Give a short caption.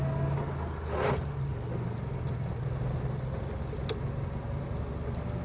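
A 1935 Rolls-Royce 20/25's straight-six engine running as the car drives at town speed, heard from inside the cabin as a steady low hum. A faint whine climbs slowly in pitch as the car gathers speed.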